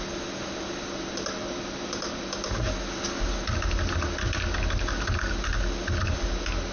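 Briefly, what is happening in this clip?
Typing on a computer keyboard.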